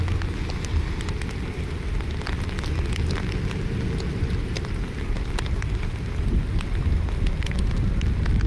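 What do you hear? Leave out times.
Heavy rain falling, with many sharp clicks from drops striking the camera, over a steady low rumble.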